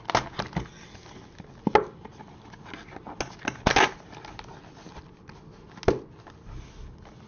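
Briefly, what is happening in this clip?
A Panini Prizm basketball card retail box being opened by hand: irregular crinkling, tearing and sharp crackles of cardboard and wrapping as the box is opened and its foil packs are moved.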